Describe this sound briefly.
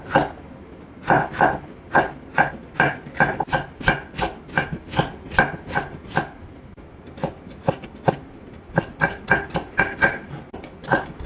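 Chef's knife chopping on a wooden cutting board, julienning onion, carrot and red bell pepper into thin strips.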